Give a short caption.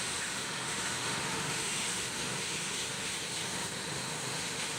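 Gravely Commercial 12 walk-behind tractor running steadily under load with its brush hog cutting through a dense pricker bush. A constant engine drone carries a steady high whine.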